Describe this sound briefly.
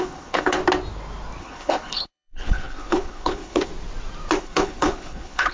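The carburettors of a Honda CB750 being tapped with a tool's handle as fuel first goes into them, to free float valves that may be stuck.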